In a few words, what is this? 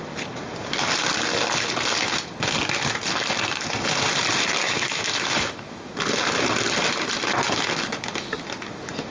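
foil wrappers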